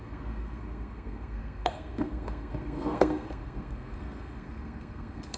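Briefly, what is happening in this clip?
Handling noise from a plastic dual-lens Wi-Fi security camera.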